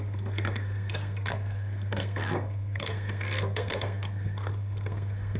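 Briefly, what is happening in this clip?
Plastic zip tie pulled tight through its ratchet around the network cable on a socket module: scattered short plastic clicks and scrapes over a steady low hum.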